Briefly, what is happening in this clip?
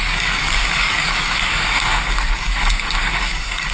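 Wind buffeting a helmet-mounted action camera's microphone during a fast mountain-bike descent of a rough dirt and rock trail, with a steady low rumble and the tyres and bike rattling and knocking over bumps throughout.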